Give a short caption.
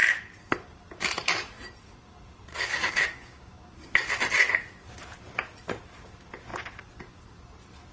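Flintknapping: a stone rubbed in short rasping strokes along the edge of a stone preform, with light clicks and taps of stone on stone in between.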